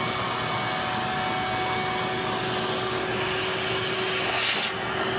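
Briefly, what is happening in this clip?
Shop vacuum running steadily with a constant hum, its hose sucking up wood shavings and dust from a wood lathe's bed. The sound briefly gets louder a few times as the nozzle picks up material.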